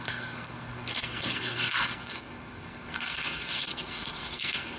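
Double-sided adhesive tape being pulled off its roll and pressed onto card stock: a few short, faint scratchy rasps and paper rustles, the loudest about two seconds in and again near the end.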